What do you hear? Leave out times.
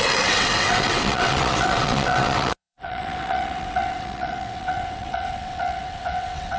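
The wheels of a long container freight train clatter loudly over the rails and the level crossing at close range, with quick, regular clicks.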